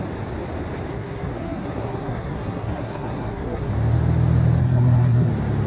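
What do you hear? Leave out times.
Steady outdoor rush of river water and wind on the microphone.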